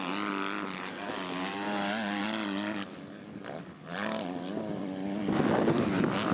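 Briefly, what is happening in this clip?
Motocross bike engines revving hard as riders race past, the pitch climbing and falling repeatedly with throttle and gear changes.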